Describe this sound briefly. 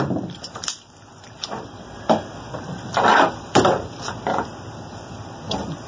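Sharp cracks and knocks with rougher handling sounds as a skinned rabbit's legs are cut and snapped off at the joints. There are a handful of separate cracks.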